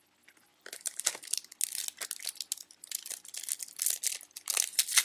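A foil baseball-card pack wrapper being torn open and crinkled by hand, a dense crackling rustle starting about half a second in.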